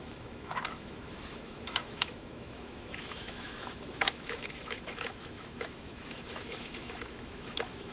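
Plastic toy excavator being worked by hand: light, sharp plastic clicks and knocks, scattered and irregular, with a busier run of taps about halfway through.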